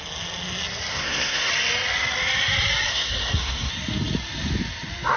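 Zipline trolley's pulley wheels running along the cable, a whir that rises in pitch and swells as the rider picks up speed, then eases off.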